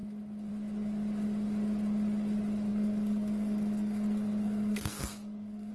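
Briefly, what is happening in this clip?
Wire-feed (MIG) welder welding a thin sheet-steel patch into a rusted rocker panel.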